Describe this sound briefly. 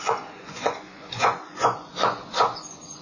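Chef's knife finely chopping amaranth stems and leaves on a wooden cutting board.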